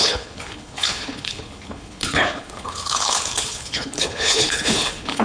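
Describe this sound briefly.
Close-miked eating of spicy mutton nalli, goat shank marrow bones in gravy.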